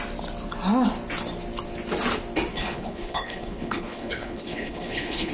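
Metal spoon clicking and scraping against a small glass bowl and a ceramic bowl in light, irregular clinks while eating. About a second in comes a brief voiced "mm" from the eater.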